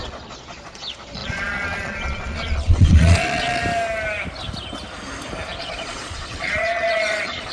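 Sheep bleating from a flock: three or so separate bleats, the strongest about three seconds in. A brief low thump comes just before the strongest bleat.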